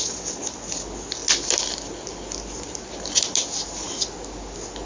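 Origami paper crinkling faintly as a fold is collapsed and pressed by hand, with a few sharp crackles about one and a half seconds in and again around three and a half seconds in, over near silence.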